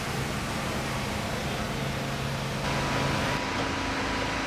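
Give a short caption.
A steady motor hum with a constant low drone over a background of noise.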